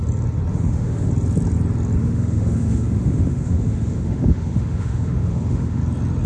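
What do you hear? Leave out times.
Wind buffeting a phone microphone outdoors: a low, uneven rumble with a few faint knocks.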